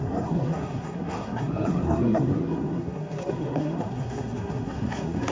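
Young puppies whimpering and yipping in short high squeaks, a quick run of them between about one and two and a half seconds in, over a low rustling background. A sharp tap sounds near the end.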